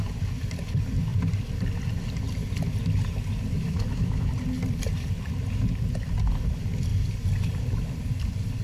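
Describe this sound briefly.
Kayak hull pushing through dense lily pads: a few separate knocks on the hull early on.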